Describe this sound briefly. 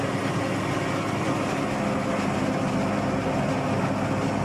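Diesel engines of farm tractors hauling silage trailers and a John Deere 7500 self-propelled forage harvester, running steadily.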